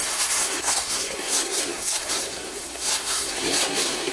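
Soft rubbing and small scattered clicks of hands working a threaded pipe fitting with thread sealant.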